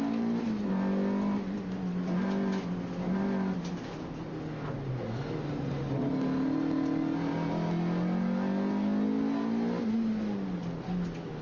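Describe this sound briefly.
VW Polo 6N 1.4 16V's four-cylinder petrol engine heard from inside the cabin on an autoslalom run, revving up and dropping back again and again as the car accelerates, lifts off and shifts.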